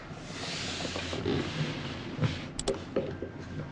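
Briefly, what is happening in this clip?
Handling noise in a small cabin: rustling and a few light clicks.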